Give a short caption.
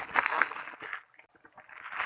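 Crumpled paper being scrunched right against the microphone, a dense crinkling crackle full of small snaps.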